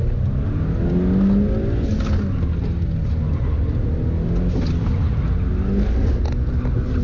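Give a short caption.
Mitsubishi Lancer's engine heard from inside the cabin, driven hard through a cone course: the revs climb and fall back again and again under a constant low rumble of engine and road noise. Scattered sharp knocks and clicks are heard throughout.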